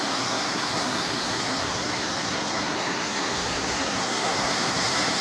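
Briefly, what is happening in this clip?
Steady rushing wash of small Lake Michigan waves breaking on the beach, with a few brief low thumps of wind on the microphone.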